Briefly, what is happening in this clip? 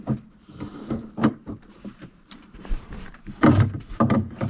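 A series of irregular knocks and thuds.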